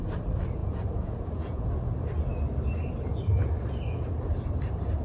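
Outdoor garden ambience: a steady low rumble with a few faint, short bird chirps.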